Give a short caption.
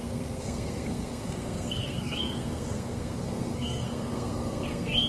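Woodland ambience.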